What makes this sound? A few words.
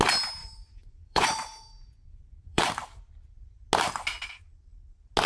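pistol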